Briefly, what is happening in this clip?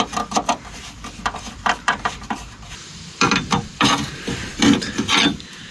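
Screwdrivers and small fastener hardware scraping and clicking against a Rover mower's steel deck while a screw is fitted with washers.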